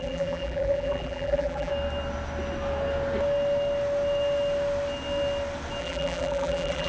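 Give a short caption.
Diesel bus engines running as the buses manoeuvre.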